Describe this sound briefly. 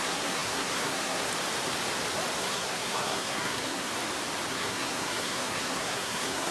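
Steady rushing of a fast, rocky river running over stones.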